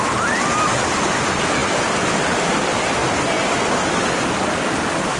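Steady rush of a shallow creek running over rock ledges and small riffles.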